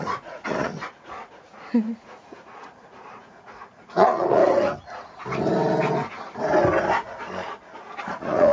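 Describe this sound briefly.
Two husky-type dogs growling and grumbling at each other in rough play, in two long loud bouts with a short lull between them.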